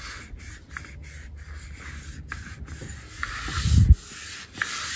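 A hand sliding and rubbing over the primed plastic shell of a motorcycle helmet: a faint, dry swishing, with a low bump about four seconds in.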